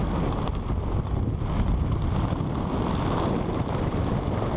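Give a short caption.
Wind buffeting the camera microphone during a parachute canopy descent, a steady rumbling rush.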